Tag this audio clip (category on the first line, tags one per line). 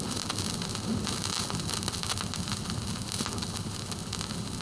Sound effects > Objects / House appliances
noise
groove
Blue-brand
loop
Blue-Snowball
record